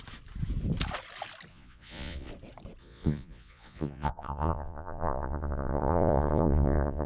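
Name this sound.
outboard motor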